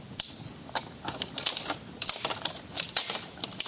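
Dry sticks snapping as they are broken by hand: a run of sharp, irregular cracks, about a dozen in four seconds.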